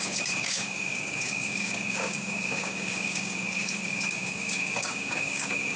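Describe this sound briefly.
Raccoon cubs crunching and tearing plant leaves and stems in potted foliage: scattered faint crackles and snaps.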